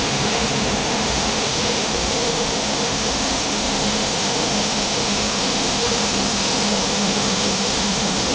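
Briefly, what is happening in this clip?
Pressure washer running steadily: an engine hum under the hiss of high-pressure water spraying onto concrete through a surface cleaner.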